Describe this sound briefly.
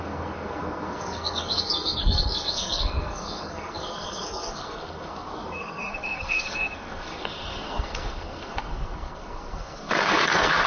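Songbirds singing repeated warbling phrases over the steady rush of creek water.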